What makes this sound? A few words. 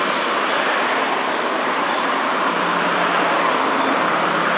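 traffic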